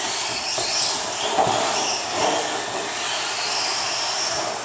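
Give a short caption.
Electric RC stadium trucks racing on a dirt track: motors whining up and down as the trucks accelerate and brake, with tyres scrabbling on the dirt and short knocks from landings and bumps.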